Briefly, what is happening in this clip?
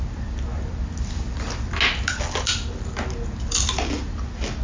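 Plastic snack bag of blue Takis crinkling as it is handled and opened.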